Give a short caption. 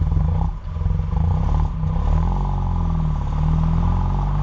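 Fiat 500S TwinAir's 0.9-litre two-cylinder turbo engine heard close at its stock exhaust tailpipe while driving, the note rising and falling with the throttle. It drops away briefly a few times between pulls.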